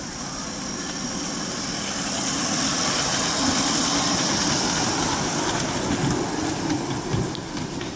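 Ride-on miniature railway train, a small loco hauling passenger cars, passing close by: its running noise and wheels on the rails grow louder to a peak about halfway and then fade as it moves away. There are a few light clicks near the end and one sharp click just before it ends.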